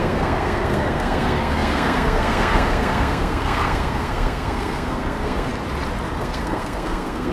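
A car passing on a wet street, its tyre hiss swelling about one and a half to three and a half seconds in and fading back into steady street noise.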